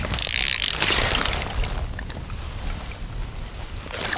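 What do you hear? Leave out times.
Fishing line paying out from an ice-fishing tip-up's spool as the rig is lifted from the hole.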